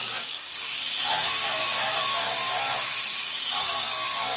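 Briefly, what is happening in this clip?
Angle grinder working the steel sheet metal of a Volkswagen Beetle's welded inner wheel-well patch: a high whine over a harsh grinding hiss.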